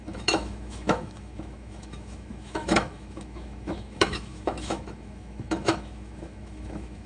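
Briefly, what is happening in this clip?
Steel wheel hub of a lawn tractor's wheel clicking and knocking against its dry, ungreased axle as it is worked back and forth to get it off: irregular metallic clinks, a dozen or so.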